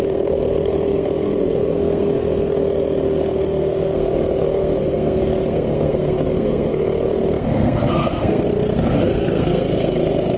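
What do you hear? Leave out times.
A rental go-kart's small engine running under way throughout. Its note slowly rises and falls with the throttle.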